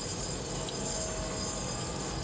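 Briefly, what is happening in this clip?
Tower crane machinery running, heard inside the operator's cab: a steady low mechanical rumble with a thin high whine.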